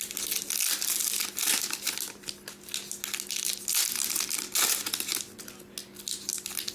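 A foil trading-card pack being torn open by hand, its wrapper crinkling and ripping in a run of short, irregular crackles.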